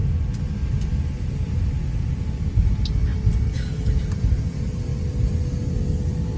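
Steady low rumble inside an Airbus A350-900 airliner's cabin while the jet taxis on the ground with its engines running.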